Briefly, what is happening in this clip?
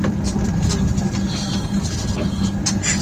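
Bus engine running with a steady low drone, heard from inside the driver's cab, with a few faint clicks and rattles.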